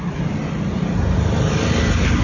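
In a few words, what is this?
traffic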